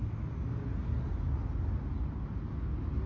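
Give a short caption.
Steady city road traffic: cars and vans passing on a busy street, a continuous low rumble of engines and tyres.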